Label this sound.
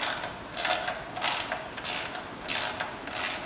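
ratchet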